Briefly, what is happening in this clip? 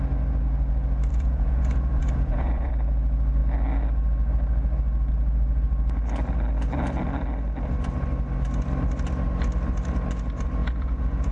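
Helicopter in flight, heard on board.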